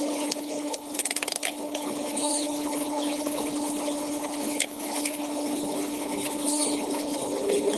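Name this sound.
motor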